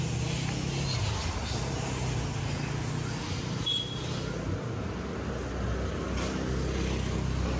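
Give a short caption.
Street traffic: a vehicle engine running close by.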